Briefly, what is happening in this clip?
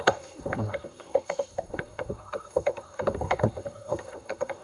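Chuck key turning in a drill's keyed chuck, with metal gear teeth clicking and rattling irregularly.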